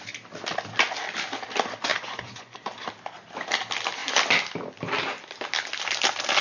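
A small cardboard blind box being opened by hand, then the foil bag from inside crinkling as it is handled: a run of irregular rustles and crackles.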